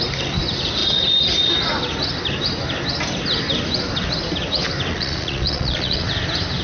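A bird calling over the platform's background murmur: a high steady whistle that gives way, about two seconds in, to a rapid series of short falling notes, about three a second.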